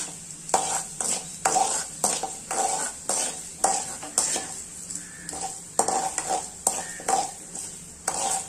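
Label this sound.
ladle stirring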